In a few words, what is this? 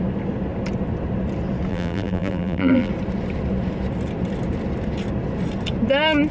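car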